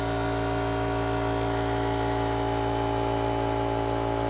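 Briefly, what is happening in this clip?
Compressed air blowing out through the open tank drain of a Makita air compressor and down a rubber hose extension: a steady, loud hiss with a strong hooting tone, as the tank is drained of moisture.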